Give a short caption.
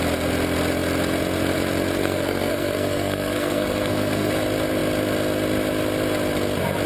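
Junior sprint car engine running hard at high, steady revs, heard close up from the car's own onboard camera.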